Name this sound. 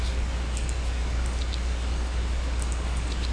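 mouse clicks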